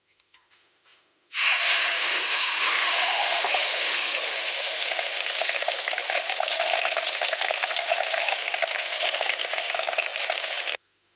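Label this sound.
frying oil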